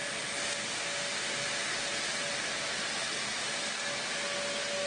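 Steady rushing hiss with a constant whine from an automatic car wash's machinery running.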